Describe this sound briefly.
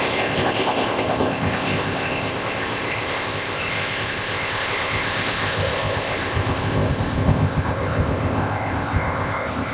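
Amtrak California bilevel passenger train rolling past, its wheel-on-rail noise swelling to a peak and fading away with rail clicks. After a break, an approaching Amtrak locomotive sounds a short horn blast.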